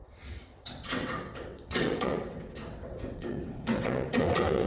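Metal trim clips and chrome molding clattering and scraping as they are pushed into place on a 1964 Impala's front grille. It is an uneven series of sharp clicks and scrapes, the loudest near the end.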